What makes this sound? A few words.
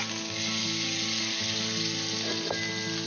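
frying food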